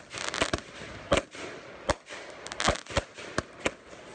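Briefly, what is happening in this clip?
Multi-shot consumer firework cake firing a rapid barrage.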